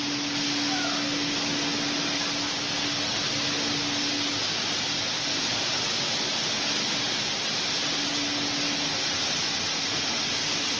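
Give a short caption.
Olive mill processing line running: conveyors and olive-cleaning machinery give a loud, steady rushing noise, with a low hum that cuts in and out several times.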